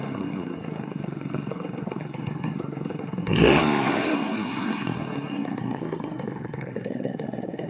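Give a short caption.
Two-stroke CC7005 petrol chainsaw free-revving with the chain out of the wood.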